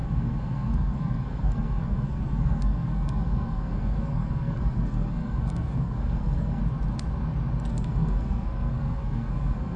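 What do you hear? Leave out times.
Small plastic and metal clicks and rattles of a snowmobile finger throttle housing and its wiring connectors being fitted and handled, over a steady low hum.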